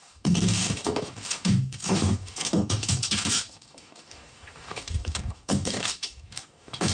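Cardboard shipping carton and styrofoam packing being handled: a run of knocks and rustles for about three seconds, then two more short knocks near the end.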